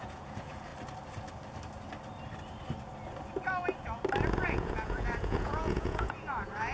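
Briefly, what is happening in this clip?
Hoofbeats of a horse cantering on sand arena footing.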